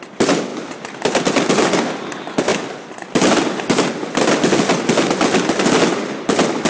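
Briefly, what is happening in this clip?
Fireworks display: aerial shells bursting in loud bangs, each dying away in an echoing tail.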